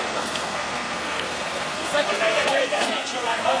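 Off-road 4x4 engine running steadily. From about halfway, several people's voices call out over it.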